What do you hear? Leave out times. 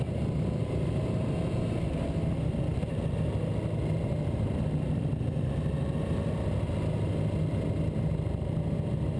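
Harley-Davidson V-twin motorcycle engines running under way, heard from on board a moving bike. The engine note is loud and continuous, and its pitch rises and falls with the throttle in places.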